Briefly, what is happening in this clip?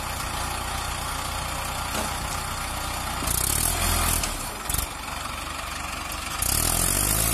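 Mahindra Arjun Ultra-1 555 DI tractor's four-cylinder diesel engine revving up hard several times, with steadier running in between, as it strains with its rear wheels spinning in deep mud.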